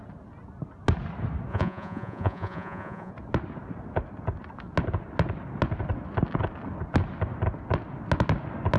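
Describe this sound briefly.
Fireworks display: aerial shells bursting with sharp bangs and rumbling echoes. A couple of widely spaced booms open it.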